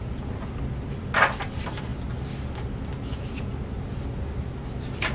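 Pages of a hardcover comic-book omnibus turned by hand: a quick paper swish about a second in and another near the end, over a steady low room hum.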